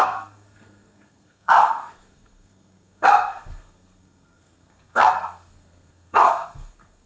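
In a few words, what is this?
dog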